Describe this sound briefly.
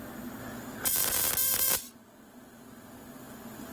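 TIG welding arc burning steadily on a small steel hose fitting: a continuous hiss over a steady hum.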